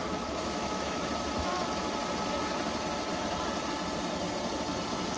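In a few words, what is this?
fire engine pump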